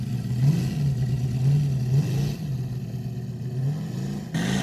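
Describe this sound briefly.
UMS R7 90cc seven-cylinder radial engine in a large-scale RC Stinson Reliant, running on the ground in one of its first runs. The throttle is worked up and down over and over, the engine note rising and falling.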